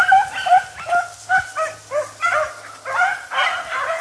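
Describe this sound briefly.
A pack of rabbit dogs baying and yelping together, hot on the trail of a running swamp rabbit.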